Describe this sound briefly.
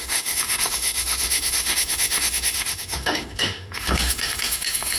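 Stiff brush scrubbing rust off a Stihl trimmer's clutch parts and housing with rapid back-and-forth strokes, a steady scratchy rasping.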